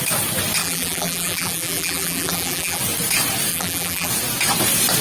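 Steel spatula clanking against a karahi (wok) at a steady pace of about two to three strokes a second as chicken karahi is stirred, over the steady sizzle of the chicken frying in oil.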